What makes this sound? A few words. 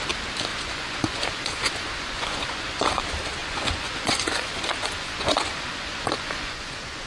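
shovel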